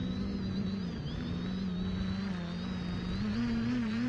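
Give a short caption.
X550AIOP quadcopter's motors and propellers humming steadily, heard from a camera mounted on the craft.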